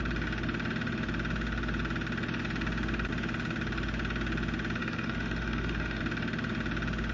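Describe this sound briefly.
Film projector running: a steady mechanical hum with a slow, even throb low down and hiss above, unchanging.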